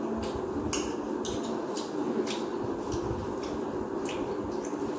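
People eating rice and curry by hand: short wet chewing and lip-smacking clicks, irregular at about two a second, with fingers working food on steel plates, over a steady low background hum.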